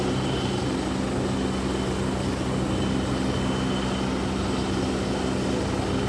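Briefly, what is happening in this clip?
Helicopter running steadily at close range: a loud, even rotor and engine drone with a thin high whine above it, unchanging throughout.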